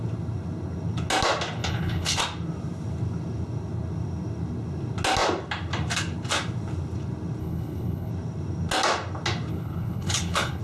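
Crosman Stinger 311 airsoft pistol fired three times, about four seconds apart. Each sharp snap is followed by a few quieter clicks and clacks.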